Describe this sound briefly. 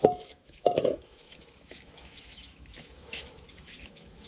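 Cucumbers being tipped out of a plastic bucket and handled on a concrete floor: scattered knocks and thuds.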